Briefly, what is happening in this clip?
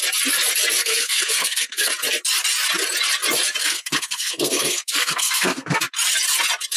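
Hand scraper rasping against a wall as it scrapes off old tile adhesive, a continuous run of scraping strokes broken by many short pauses.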